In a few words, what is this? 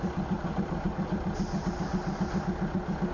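diesel train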